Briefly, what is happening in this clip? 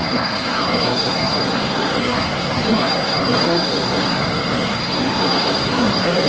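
A 48 V, 400 W DC CNC spindle motor is running steadily with a high-pitched whine while its 1/8-inch bit spiral-drills a hole into solid aspen.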